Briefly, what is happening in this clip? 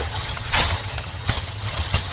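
Dry fronds being handled and broken by hand, rustling and crackling with many sharp snaps throughout.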